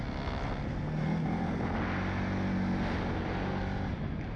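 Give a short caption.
CFMOTO CForce 625 ATV's single-cylinder four-stroke engine running under way.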